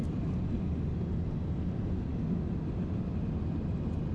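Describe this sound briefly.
Steady cabin drone of a Boeing 787 airliner in cruise flight, the engine and airflow noise heard from a window seat.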